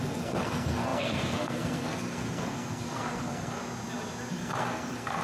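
Hoofbeats of a thoroughbred cantering on soft indoor arena footing, a series of dull uneven thuds.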